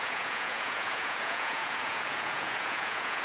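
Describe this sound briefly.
Large concert-hall audience applauding steadily, with a few brief cheers.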